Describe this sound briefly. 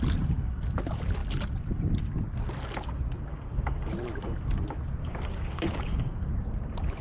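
Water and wind noise around a small outrigger fishing boat at sea.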